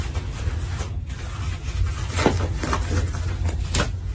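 Soft rustling and crinkling of a disposable dog diaper being fitted, with a few short scratchy sounds as its tabs are handled and fastened, over a low steady hum.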